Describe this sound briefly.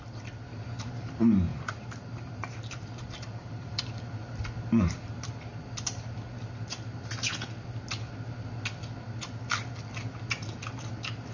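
A person chewing a mouthful of kale greens and turkey tail with the mouth open: irregular wet lip smacks and clicks.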